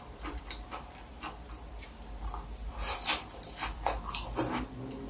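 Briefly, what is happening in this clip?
A person chewing raw salad vegetables close to the microphone.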